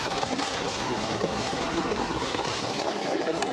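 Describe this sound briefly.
Snow hissing and scraping under a rider on a fast downhill run, mixed with wind rushing over the microphone.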